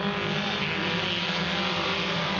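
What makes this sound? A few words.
race car engine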